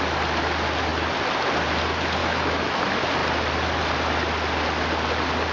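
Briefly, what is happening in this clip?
Shallow rocky river rushing steadily over stones, a constant wash of water, with a low rumble coming and going underneath.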